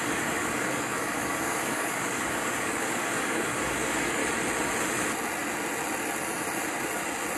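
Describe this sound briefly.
Handheld gas torch burning steadily with a constant hiss, its flame held on a cast aluminum part that is not getting up to its 700 to 750 degree brazing temperature.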